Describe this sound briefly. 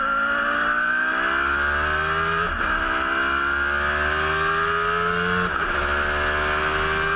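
Single-seater racing car's engine heard close from on board at full throttle, its pitch climbing through the revs and dropping sharply at each upshift, several times over.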